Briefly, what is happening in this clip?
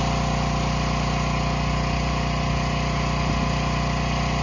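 Champion 100110 portable generator, converted with a tri-fuel kit and fed from a propane tank, running steadily at an even, unchanging speed.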